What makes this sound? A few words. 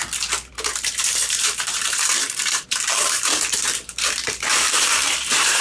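foil wrapper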